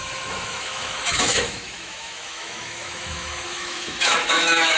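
A power cut-off tool cutting car-body sheet metal: a short burst of cutting about a second in, then it starts again near the end and runs on, its pitch sagging under load.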